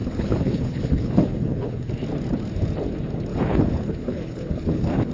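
Wind buffeting the microphone over the party boat's steady low engine hum.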